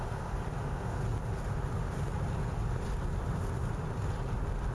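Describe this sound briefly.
Steady road noise inside a moving car, a dense low rumble without words.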